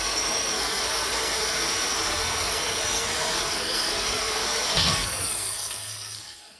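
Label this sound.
electric drill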